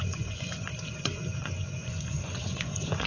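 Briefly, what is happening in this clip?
Fish and vegetable soup simmering in a pot, with a dense patter of small pops and drips as a ladle scoops and pours the broth, and a few sharper clinks. A low steady hum runs underneath.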